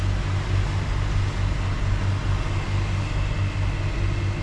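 Catamaran's twin 57 hp Yanmar diesel engines running steadily under way, a low pulsing drone.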